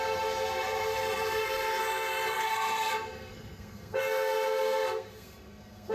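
Diesel freight locomotive's multi-chime air horn sounding for a grade crossing: a long blast of about four seconds, a short blast about four seconds in, then another long blast that carries on.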